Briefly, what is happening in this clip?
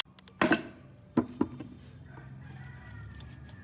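Cordless drill-driver spinning bolts out of an old truck engine's crankcase: three short runs.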